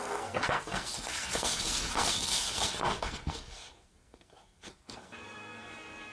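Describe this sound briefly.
Wet sandpaper rubbing over a motorcycle tank's clear coat, with several sharp knocks along the way.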